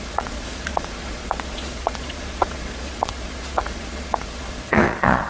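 Footsteps across the room, light regular ticks about two a second, then three loud knocks on an interior door near the end.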